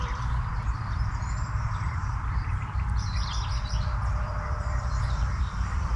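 Small birds chirping now and then in short, high calls, with a cluster of chirps about three seconds in, over a steady low rumble.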